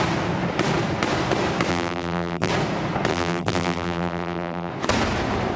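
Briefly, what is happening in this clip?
Daytime aerial fireworks bursting in a continuous barrage.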